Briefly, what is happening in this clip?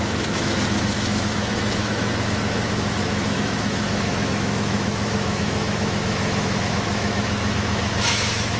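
Diesel locomotive engine running steadily under a CSX train.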